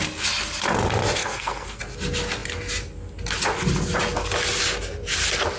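Paper rustling in soft, irregular bursts as book pages are handled and turned.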